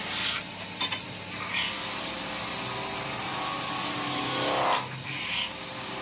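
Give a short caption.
Lathe running with a long cutting bar shaving a spinning copper goblet blank: repeated rasping cuts over a steady motor hum.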